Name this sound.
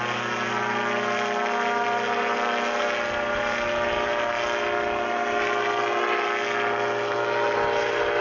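powered parachute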